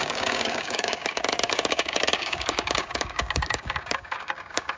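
A train of plastic balls rolling down a clear acrylic channel and knocking against each other: a dense, rapid clicking that thins to scattered separate clicks near the end.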